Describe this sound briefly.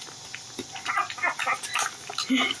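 A small puppy suckling noisily at a milk bottle's nipple while being hand-fed: a quick, irregular run of wet smacks and clicks.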